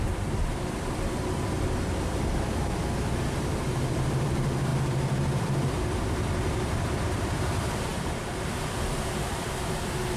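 Scania N230UD double-decker bus under way, heard from a passenger seat: the diesel engine pulls steadily under road and tyre noise. The engine note grows louder for a couple of seconds a few seconds in, then eases back.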